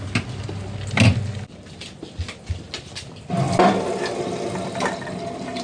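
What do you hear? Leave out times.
Kitchen cooking sounds: pans and utensils knocking and clattering, with a low hum under the first part.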